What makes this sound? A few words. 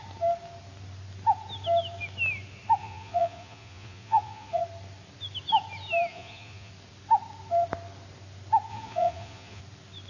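cuckoo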